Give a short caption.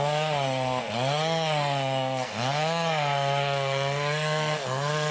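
Two-stroke chainsaw cutting into a tree trunk.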